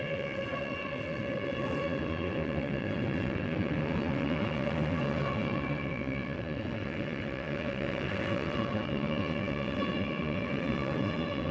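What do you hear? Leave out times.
Double-stack intermodal well cars rolling steadily past, a continuous rumble of wheels on rail with a steady, ringing whine from the wheels and rails over it.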